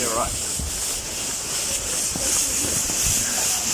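Battery-powered blower fan of an inflatable costume running steadily, a constant hiss of air, with the nylon costume rubbing and rustling against the microphone.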